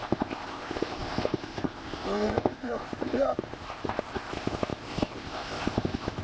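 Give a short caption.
Footsteps crunching through snow, with clothing rustling and rubbing against the microphone, in a dense run of irregular crunches.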